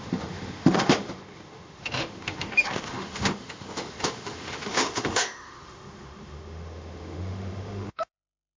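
Vending machine dispensing a glass bottle: a run of hard clunks and knocks as the bottle lands in the delivery bin and is pulled out past the swinging flap, ending in a brief glassy ring. A low steady hum follows, then the sound cuts off suddenly.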